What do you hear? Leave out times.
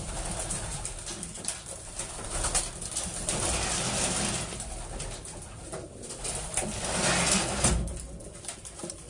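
Racing pigeons cooing in a loft, with loud rustling, scuffling and wing flapping as one pigeon is caught and handled.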